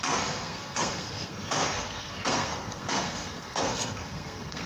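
Hand sweeping through gritty potting mix of soil, cocopeat and sand in a metal basin, six rasping scrapes about every 0.7 s, each fading quickly, as fungicide powder is mixed in.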